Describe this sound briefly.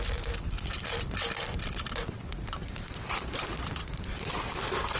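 Freshly roasted coffee beans poured out of a wire-mesh roaster onto a wooden board.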